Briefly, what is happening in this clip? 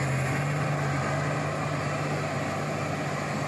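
Diesel engine of a wheel loader running, its pitch going up and down as it is throttled.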